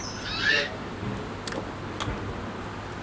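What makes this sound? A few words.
bird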